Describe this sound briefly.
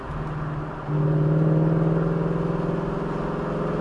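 Motor vehicle's engine under way, its note rising and falling repeatedly as it accelerates and eases off, over steady road noise.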